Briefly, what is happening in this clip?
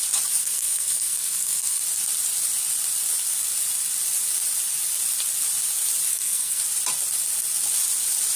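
Chopped onion, green chillies and carrot sizzling in hot oil in a kadai, stirred with a perforated steel ladle that knocks against the pan now and then.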